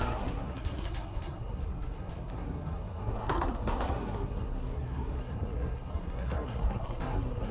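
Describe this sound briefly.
Yamaha Mio Gear 125 scooter riding along with its engine running under a heavy wind rumble on the helmet-mounted microphone.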